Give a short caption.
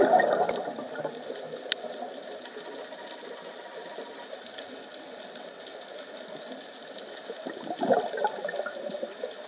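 A scuba diver breathing through a regulator, heard underwater.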